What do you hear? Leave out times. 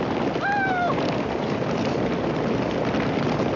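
A herd of horses moving over pasture, a steady noise of many hooves.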